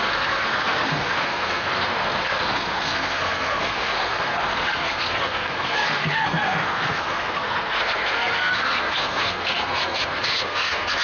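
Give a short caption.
A large flock of chickens clucking and squawking all at once in a dense, continuous din.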